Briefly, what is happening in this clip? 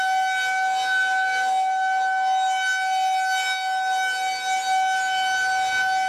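Federal Signal 2001-SRN electromechanical rotating siren sounding its steady alert tone, one unbroken pitch held throughout while the horn turns.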